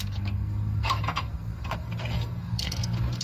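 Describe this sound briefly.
Metal tools clinking and knocking against a car's front lower control arm.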